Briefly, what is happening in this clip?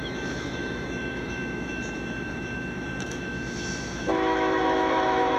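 Approaching diesel freight locomotive, a steady rumble.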